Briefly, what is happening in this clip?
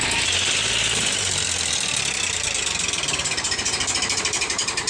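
Massey Ferguson tractor's diesel engine working under load, hauling a trolley heaped with soil.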